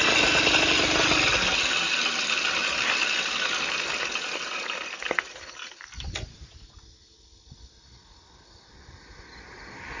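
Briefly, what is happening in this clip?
Motorized bicycle's engine and rushing air as the bike slows and rolls to a stop.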